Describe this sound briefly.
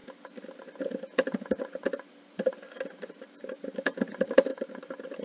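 Typing on a computer keyboard: a run of quick, uneven key clicks.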